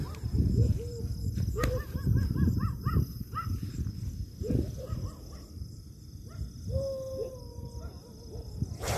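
Indian spectacled cobra, reared with its hood spread, hissing in repeated short breathy bursts, with the loudest hiss just before the end. Repeated whistle-like calls sound in the background.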